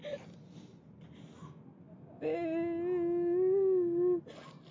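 A woman crying in grief: after a quieter stretch, one long, steady wail about halfway through, held for about two seconds.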